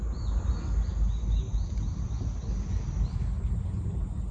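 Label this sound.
animal call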